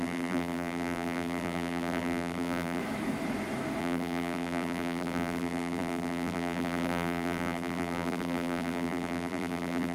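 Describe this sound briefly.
Steady kitchen hum and rumble while broccoli simmers in a little water in a stainless steel pan on a gas hob.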